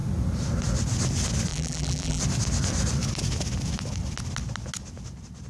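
A fingertip rubbing back and forth across a touchscreen while erasing a drawing, over a low steady hum. A quick run of sharp taps comes about three to four seconds in.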